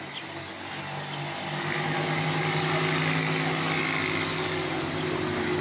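A steady low engine hum with a fixed pitch grows louder from about one and a half seconds in and then holds. A few faint, high, brief bird chirps sound above it.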